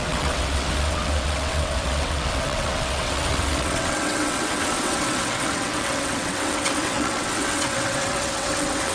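Cabin noise of a Candela P-12 electric hydrofoil boat under way: a steady rush of wind and water with a faint steady whine. A deep low rumble underneath stops about three and a half seconds in.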